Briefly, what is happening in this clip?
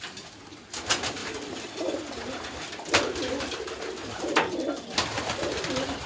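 Domestic pigeons cooing in a loft, several birds calling over one another in repeated warbling coos, with scattered sharp taps among them.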